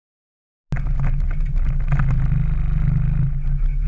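A pickup truck's engine running steadily as a low rumble, heard from the truck's open load bed; it starts about a second in, after a moment of silence.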